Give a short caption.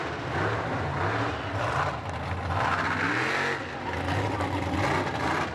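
Race buggy's engine revving hard through a mud pit run, its pitch rising and falling again and again with sharp crackles.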